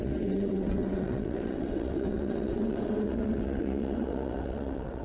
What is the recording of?
Soundscapes > Urban
Passing Tram 16
city, field-recording, outside, street, traffic, tram, trolley, urban